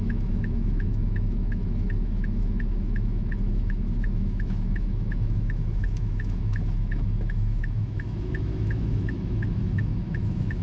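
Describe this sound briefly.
Steady low rumble of road and engine noise inside a Mazda Axela Sport's cabin while driving.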